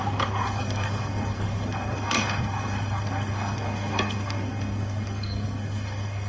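Chopped ginger sizzling in hot oil in a non-stick frying pan while being stirred with wooden chopsticks, with a few sharp taps of the chopsticks against the pan, the loudest about two seconds in. A steady low hum runs underneath.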